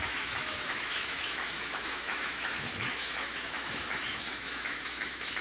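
Congregation applauding: many hands clapping at once in a steady, dense patter.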